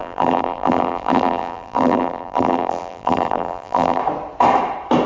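Hammering on wood: a steady series of about ten blows, roughly one and a half a second, each ringing briefly as a board is knocked into the workbench frame.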